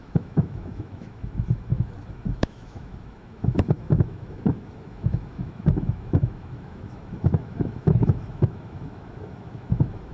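Fireworks display: a string of dull low booms from shells bursting in the distance, coming in irregular clusters of several at a time and muffled by the car they are heard from inside. A single sharp click comes about two and a half seconds in.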